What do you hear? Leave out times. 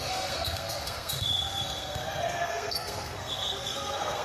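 Sounds of a basketball game in a large gym: a ball dribbling on the hardwood floor, with several short sneaker squeaks and background voices from the bench and spectators.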